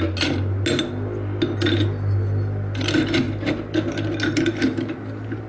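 Small pieces of old brass scrap clinking and scraping against each other and the rough ceramic crucible wall as they are packed in by hand: irregular clinks in small clusters, with a sharper clink about half a second in.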